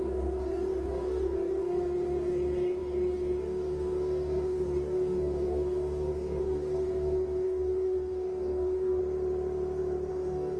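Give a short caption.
Infiniti G37's 3.7-litre V6 idling steadily through Stillen headers and Tanabe test pipes, which leave the exhaust without catalytic converters and give a loud, raspy drone.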